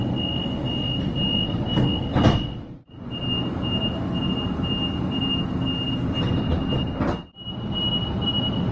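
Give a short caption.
Sliding passenger doors of a Sydney double-deck train, heard from inside the carriage in a run of short clips: a steady high tone sounds over the train's hum, and the doors shut with a sharp knock several times.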